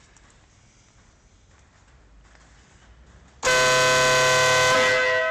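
Pro Pad Mini Beast II air horn fitted to a Harley-Davidson motorcycle, sounded once in a single loud, steady blast of about two seconds that starts suddenly about three and a half seconds in and tails off near the end.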